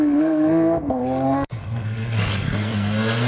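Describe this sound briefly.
Rally car engine at full throttle as the car climbs towards the listener. The pitch rises and drops back at each upshift, and it grows loud as the car nears.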